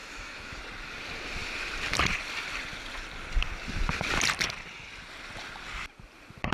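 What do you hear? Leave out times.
Whitewater rushing around a kayak as it runs a rapid.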